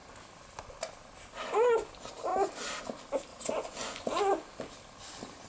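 Newborn Australian Shepherd puppies squeaking: three short, high whimpers about one and a half, two and a half and four and a half seconds in, with faint clicks and rustling between them.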